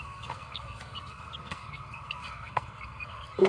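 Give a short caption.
Chickens clucking, with many short high chirps throughout over a steady high hum.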